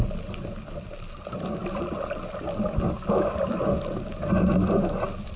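Muffled water sloshing and gurgling heard through an underwater camera housing near the surface, with louder swishes about three seconds in and again near the end, over a faint steady high whine.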